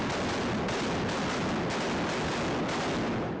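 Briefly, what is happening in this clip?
Rolling broadside from HMS Victory's gun ports.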